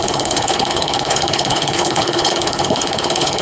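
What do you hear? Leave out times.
8mm film projector running.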